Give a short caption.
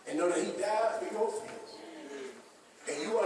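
A man preaching loudly into a handheld microphone in drawn-out, pitch-bending phrases.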